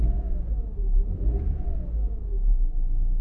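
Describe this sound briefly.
Lada Largus 1.6-litre 16-valve inline-four petrol engine running and being revved in short blips that rise and fall back, heard first under the open bonnet.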